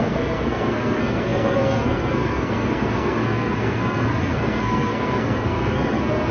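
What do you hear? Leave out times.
New York City subway car running along the track: a steady rumble of wheels and running gear.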